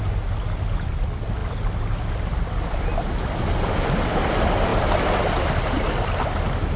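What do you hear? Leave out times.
Calm sea water washing on the shore over a steady low rumble.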